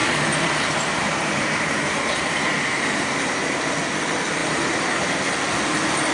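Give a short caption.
Märklin H0 model trains running on K-track.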